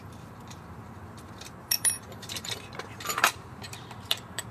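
Small metal clicks and clinks as a bolt on a bike-seat mounting bar's clamp bracket is undone with an Allen key and the bracket is pulled open. The clinks are scattered, with a pair at about two seconds and the loudest a little after three seconds.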